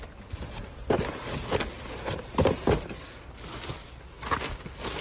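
Cardboard boxes and plastic bags being shifted and rummaged through in a dumpster: a run of separate knocks and rustles, the loudest pair in the middle.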